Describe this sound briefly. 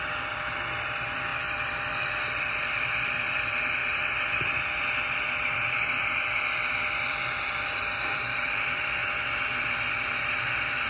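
TIG welding arc on a steel pipe coupon hissing steadily as the fill pass is laid in, swelling and easing slightly in level.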